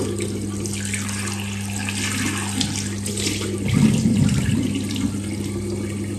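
Bathroom tap running water into a sink during face washing, a little louder for a moment just past halfway.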